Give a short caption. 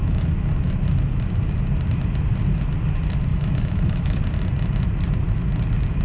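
Italo AGV high-speed train running at speed through a tunnel, heard from inside the passenger cabin: a steady low rumble with a fainter hiss above it.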